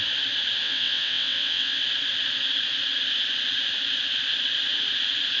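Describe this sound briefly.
Steady high-pitched insect chorus, with a faint low hum beneath.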